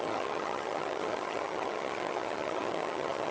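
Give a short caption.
Shallow, clear river flowing over gravel and stones, a steady, unbroken rush of water.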